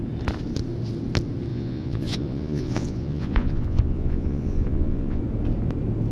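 A low, steady rumble, with a few sharp clicks and knocks from the phone being moved about, the loudest about three and a half seconds in.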